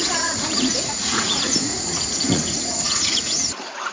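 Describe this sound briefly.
Outdoor ambience: scattered bird chirps over a steady high-pitched hiss and a faint low rumble.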